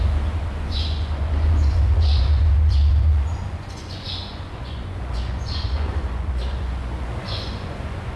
In the gazebo, Construction, Birds singing
Zoom H2n MS +XY